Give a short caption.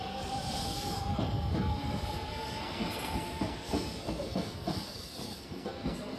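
JR West 281 series electric train pulling into a platform.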